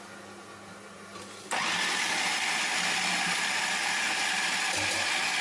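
Electric food chopper switched on about one and a half seconds in, its motor running steadily while the blade chops onion, coriander and green chillies in the bowl.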